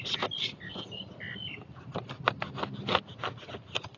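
Irregular crackles and snaps of dry leaves and twigs being trodden or handled, with a few faint high chirps in the first couple of seconds.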